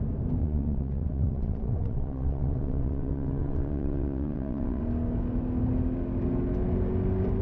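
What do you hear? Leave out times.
Stock Toyota GT86's 2.0-litre FA20 flat-four engine heard from inside the cabin, pulling hard on track. The revs climb again and again and drop back at each gear change and under braking.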